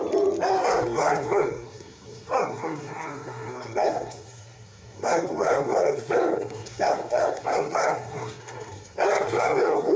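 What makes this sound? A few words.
dog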